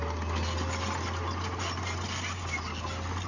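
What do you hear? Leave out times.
Diesel engine of heavy earthmoving machinery running steadily under load, with a faint steady whine and repeated metallic clanks.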